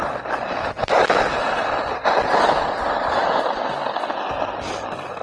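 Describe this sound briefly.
106 cm Summit skiboards carving on groomed snow.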